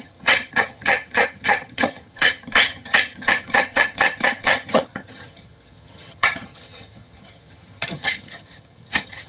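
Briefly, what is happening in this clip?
Kitchen knife slicing carrot, onion and spring onion on a wooden cutting board, each cut a sharp knock of the blade against the board.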